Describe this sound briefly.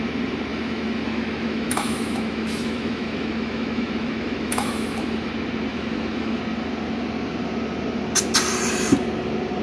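Argon spot welding machine firing a series of short welds.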